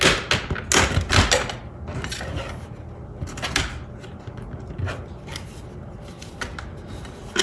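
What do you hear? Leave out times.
Irregular clicks, knocks and clatters of hard plastic as a worn pet-door flap and its frame are worked loose with a screwdriver and handled. They come in three bunches.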